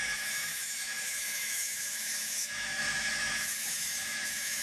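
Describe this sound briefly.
Belt sander running with a steady high whine, its abrasive belt hissing against a rosewood walking-stick handle that is pressed to it for shaping.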